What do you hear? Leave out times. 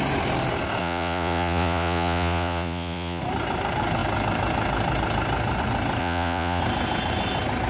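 Mahindra 575 DI tractor's four-cylinder diesel engine running steadily under load as it pulls a loaded brick trolley through soft dirt.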